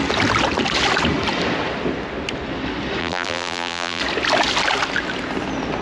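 Hooked black bass thrashing at the water's surface, making two bouts of splashing: one at the start, lasting about a second and a half, and a louder one a little past the middle.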